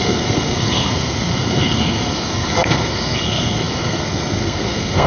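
A golf club striking a ball on a full swing: one sharp click about three seconds in, over faint outdoor background. A short, loud, low rumble swells near the end.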